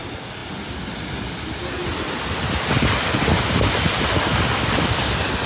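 Wind rushing over the microphone, growing louder about two seconds in and then buffeting it in irregular low gusts.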